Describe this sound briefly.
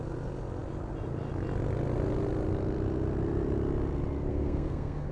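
Yamaha Scorpio's single-cylinder four-stroke engine running under way in traffic.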